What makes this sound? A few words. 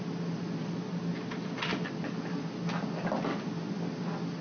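clicks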